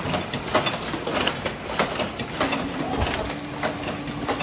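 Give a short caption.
Automatic disposable medical mask production machine running: a dense, rapid clatter of many small clicking and knocking mechanisms.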